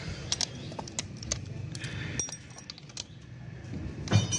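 Metal hand tools and engine parts clinking and tapping, several scattered light clicks with a brief metallic ring, and a louder clank near the end.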